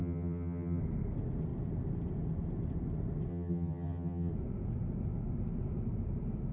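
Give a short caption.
Steady low rumble inside the cabin of an Airbus A350 airliner in flight.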